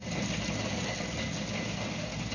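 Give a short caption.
Hand-turned stone quern (chakki) grinding chickpeas and lentils: a continuous loud rough grinding rumble of the upper stone turning on the lower one.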